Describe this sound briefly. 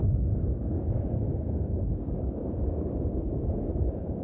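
Steam rushing out of geothermal vents with a steady, deep rushing noise.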